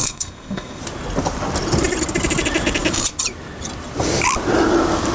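Lamb bleating in a quickly wavering call about two seconds in, with a shorter call near the end, while its ear is notched with a knife for ear-marking. Sharp short clicks sound just after the start and again about three seconds in.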